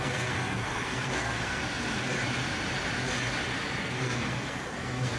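Steam locomotive C58 239 being turned on a turntable: a low mechanical hum that pulses about once a second, each pulse with a short hiss, as the turntable rotates.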